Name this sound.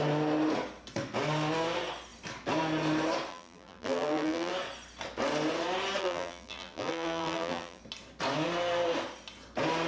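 immersion blender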